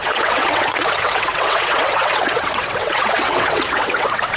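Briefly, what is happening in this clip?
Water sloshing and splashing in plastic washbasins as clothes are hand-washed, plunged and scrubbed in soapy water.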